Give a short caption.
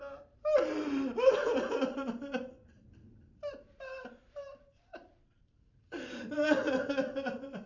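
A man crying without words.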